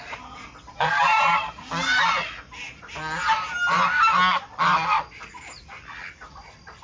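Egyptian geese honking, a run of repeated calls that dies away about halfway through.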